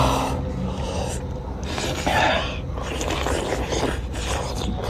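A person eating, with two breathy exhales, one at the start and another about two and a half seconds in, among faint clicking mouth and chewing noises.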